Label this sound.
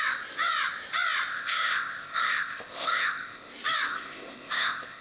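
bird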